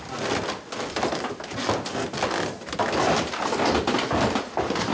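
Footsteps of several people walking on the wooden floor and stairs of an old house, an irregular run of footfalls and scuffs.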